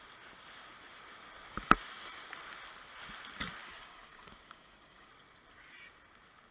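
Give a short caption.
Whitewater rushing around a kayak running a rapid.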